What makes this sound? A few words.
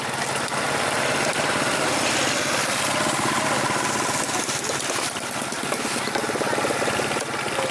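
small engine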